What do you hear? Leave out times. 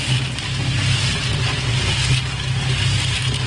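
Electric drum concrete mixer running, its motor humming steadily while the turning drum tumbles a wet mix of gravel, sand and cement with a continuous gritty rattle.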